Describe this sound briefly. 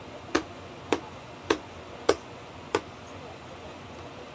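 Kitchen knife slicing a block of konnyaku on a cutting board.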